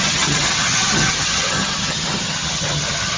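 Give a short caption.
Steam locomotive No. 52322, a Lancashire & Yorkshire Railway 0-6-0, hissing steam as it starts away.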